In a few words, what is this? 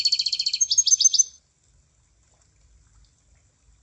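munia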